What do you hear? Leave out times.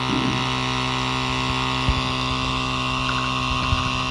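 KaCio Mini 0.5 cc two-cylinder steam engine running at a steady, consistent speed on steam from a small brass boiler, a continuous even hum.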